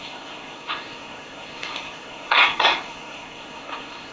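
Two sharp clinks of small hard kitchen items knocking, about a third of a second apart, about two and a half seconds in, after a few faint ticks.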